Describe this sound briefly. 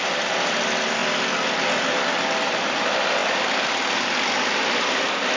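Stock garden tractor's engine running hard under load as it drags a weighted stoneboat sled across a dirt floor. The note stays steady, with a slight waver in pitch.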